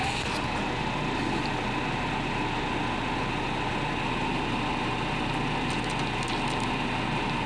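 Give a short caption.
Harbor Freight mini wood lathe running at a steady speed: an even motor hum and whine with a wooden blank spinning free between centres, with no cutting.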